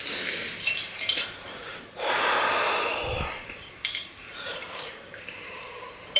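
A person exhaling heavily, then sipping a drink through a straw from a glass mason jar, with a few small clicks and knocks as the jar is handled.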